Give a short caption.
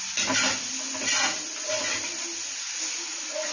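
Fried rice sizzling in a large iron wok over a gas burner, while a metal ladle stirs it, scraping and clanking against the wok in irregular strokes.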